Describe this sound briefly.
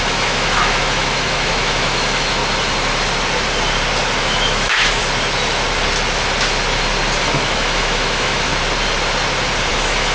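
Double-decker bus heard from inside the passenger cabin: the engine runs steadily over road and cabin rattle noise.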